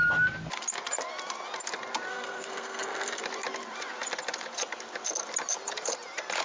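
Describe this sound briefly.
Hydraulic floor jack being pumped by its long steel handle: irregular metallic clinks and rattles as the handle works in its socket, with short squeaks among them.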